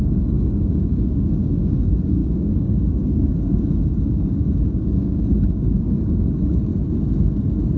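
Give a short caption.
Cabin noise of a jet airliner on its takeoff roll and climb-out: a loud, steady, deep rumble of the engines at takeoff power and the airframe, heard from inside the cabin.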